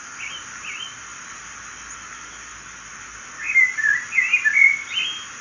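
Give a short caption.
Recorded birdsong from a waterfall-and-birds relaxation video playing on laptop speakers: quick high chirps over a steady rushing of falling water.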